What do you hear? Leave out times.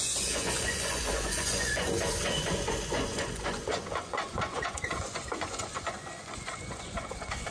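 Whole sturgeon on skewers crackling and sizzling over hot charcoal.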